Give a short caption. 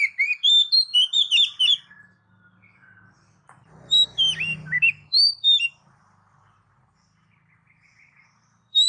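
Oriental magpie-robin (kacer) singing.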